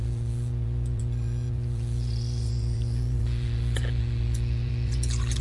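Steady low electrical hum, with a few faint clicks.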